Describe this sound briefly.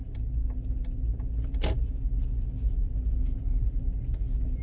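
Car engine and road noise heard from inside the cabin as the car pulls away and drives on: a steady low rumble that grows slightly louder.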